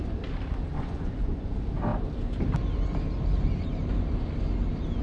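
A steady low rumble, with a few faint clicks and knocks, the clearest a little over two seconds in.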